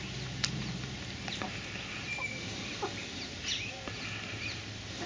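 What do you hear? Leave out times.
Domestic hens clucking softly and intermittently as they feed together.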